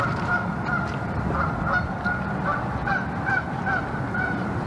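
A flock of Canada geese honking, many short calls several a second, over a steady low rushing noise.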